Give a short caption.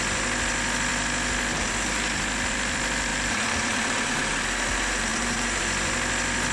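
Bobcat Toolcat utility work machine's diesel engine running steadily while the hydraulic controls are operated to cycle fresh hydraulic fluid through the system and vent trapped air.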